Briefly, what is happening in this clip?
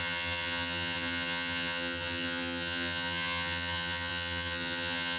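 Geprc Cinelog 35 FPV cinewhoop's electric motors and ducted propellers whining steadily, the pitch wavering slightly up and down with the throttle as it flies.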